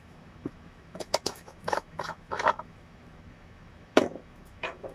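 Scattered clicks, taps and short rustles of a plastic bottle of castile soap and a small metal measuring cup being handled, with one sharp click about four seconds in.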